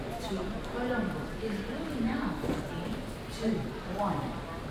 dubai, airport, transit zone
inside the airport transit zone at the luggage check
international soundmap - topographic field recordings and social ambiences